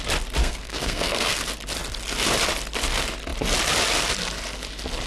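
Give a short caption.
Clear plastic packaging bag crinkling in irregular bursts as it is handled and pulled off a foam camera wrap.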